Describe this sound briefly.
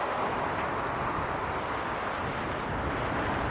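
ED2T electric multiple-unit train rolling into the station: a steady rumble and hiss of wheels on rail.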